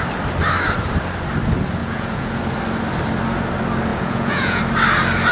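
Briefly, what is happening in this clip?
American crows cawing.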